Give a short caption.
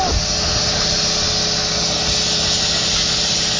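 Hypertherm Powermax 30 XP plasma cutter cutting the truck body, a loud steady hiss of the air and arc.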